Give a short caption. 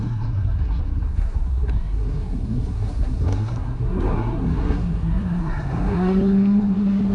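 Toyota Corolla's stock 4A-FE 1.6-litre four-cylinder engine, heard from inside the cabin.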